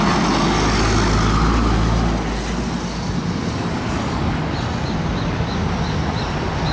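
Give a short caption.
City street traffic with heavy vehicle engines running.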